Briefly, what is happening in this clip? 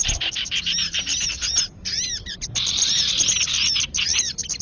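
Bird-lure recording for small wild birds: a loud, dense chorus of rapid high chirps and twitters from many small birds calling over one another, with a few brief gaps.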